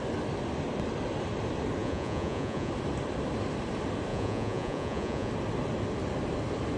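Steady, even rush of fast-flowing river water.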